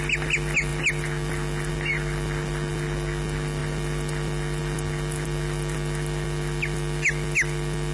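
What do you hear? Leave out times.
Osprey calling in short, high notes.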